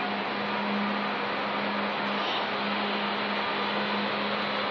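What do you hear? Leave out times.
Steady electrical hum from an electric passenger train in a covered station hall, a low steady drone over a noisy, echoing ambience.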